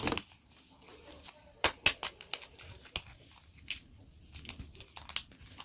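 Paper stick sachets of powdered supplement being handled and torn open: irregular crinkling and sharp tearing crackles, the loudest cluster about two seconds in.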